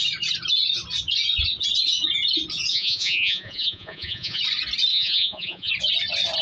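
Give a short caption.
A budgerigar colony chattering: many budgies' dense, continuous warbling chirps.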